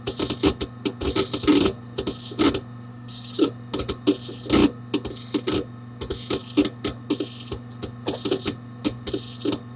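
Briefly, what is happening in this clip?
Hard disk drive inside a Dell Dimension 4700 desktop computer seeking: rapid, irregular clicks and ticks of the head actuator over a steady hum.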